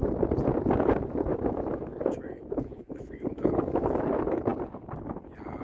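Wind rumbling and buffeting on the microphone in irregular gusts, with faint indistinct voices under it.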